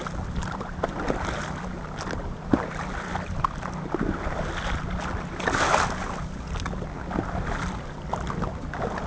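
Small boat under way on the lake: a steady low drone with water splashing and sloshing past the hull, and scattered small knocks.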